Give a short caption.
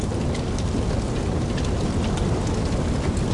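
Wood fire burning with a steady low rumble and scattered sharp crackles and pops.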